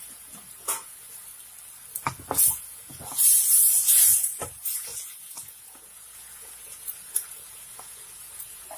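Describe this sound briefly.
A pan of bitter gourd, onion and tomato simmering in its liquid with a faint steady sizzle.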